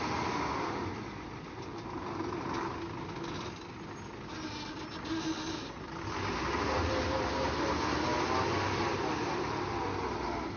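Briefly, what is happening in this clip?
Diesel engine of an Ashok Leyland ten-wheeler lorry working under a heavy load as the truck crawls around a hairpin bend.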